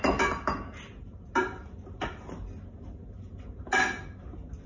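Utensils clinking and knocking against a pot and bowl as strawberries are mashed and cornstarch is spooned out: a quick run of knocks at first, then single knocks, the loudest about four seconds in.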